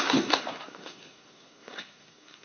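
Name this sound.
plastic packaging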